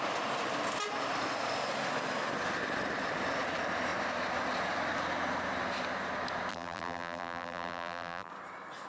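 A Scania 164 truck's V8 diesel runs loudly as the tractor-trailer drives past, with steady low engine tones under a dense noise. About eight seconds in the sound cuts off abruptly, leaving quieter street noise.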